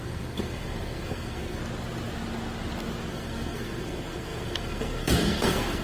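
2009 Pontiac G6 GXP's 3.6-litre V6 idling steadily through its stock exhaust. Near the end come two sharp knocks about half a second apart.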